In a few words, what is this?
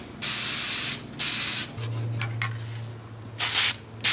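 spray can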